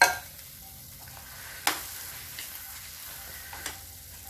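Steel spoon stirring thick bread halwa in a nonstick frying pan, knocking against the pan three times, over a steady faint sizzle of the halwa frying in ghee.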